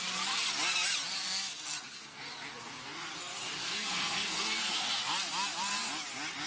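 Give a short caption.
Several radio-controlled off-road buggies racing, their small engines overlapping in a buzzing whine that keeps rising and falling as they accelerate and brake.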